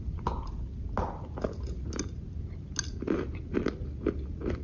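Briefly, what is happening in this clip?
Close-miked crunching and chewing of a hard white chunk of edible chalk, a dense run of crisp cracks and grinding bites. A few very brief silent gaps break it.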